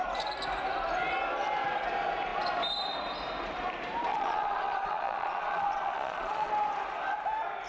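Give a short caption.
Basketball game sound in a large hall: a ball dribbled on the hardwood court over a steady mix of voices from players and benches.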